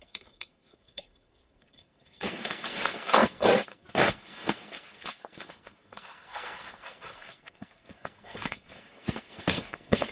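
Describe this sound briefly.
Nylon tent fabric rustling and crinkling with sharp clicks and knocks as a pop-up hub hot tent is pushed out and handled from inside.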